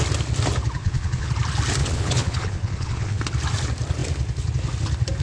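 Splashing and sloshing of shallow muddy water with the wet rustle of water hyacinth being pulled out by hand, over a steady low rumble of wind on the microphone. A few sharp knocks stand out, one about three and a half seconds in and one near the end.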